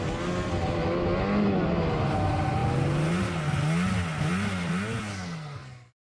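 Snowmobile engine revving: it runs steadily, then its pitch rises and falls several times in quick blips, and it cuts off suddenly near the end.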